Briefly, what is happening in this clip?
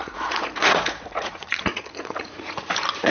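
Close-miked chewing of gravy-soaked poutine fries and cheese curds: irregular bites and sharp mouth clicks throughout.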